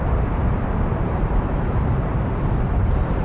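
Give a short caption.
Steady low rumble of wind on the microphone mixed with the noise of city traffic far below a high rooftop.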